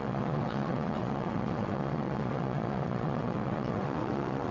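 Steady cabin noise of an Airbus A350 airliner in cruise: engine and airflow rush heard from inside the cabin, even in level, with a few faint clicks.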